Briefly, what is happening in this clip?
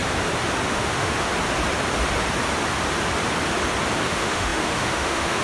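Bousra Waterfall's cascade: a steady rush of water pouring over the falls and rocks.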